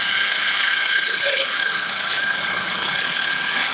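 Small combustion engine of an RC buggy running steadily at a constant high pitch.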